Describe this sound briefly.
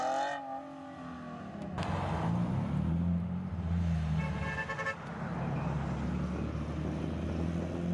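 Several modified sports cars driving past one after another, their engines revving as they pull away, the pitch of each rising and falling as it passes.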